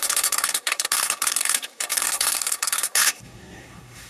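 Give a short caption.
Hand wire brush scrubbed hard across a fresh stick-weld bead on steel, knocking off slag and flux.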